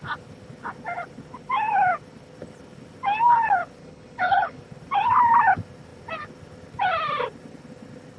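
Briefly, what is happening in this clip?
Nursing kittens mewing and squealing in high, short cries.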